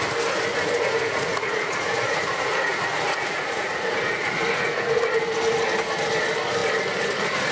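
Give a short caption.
O-gauge brass model steam locomotive and passenger cars running at speed on a model railway layout: a steady, continuous clatter and rumble of the wheels on the track.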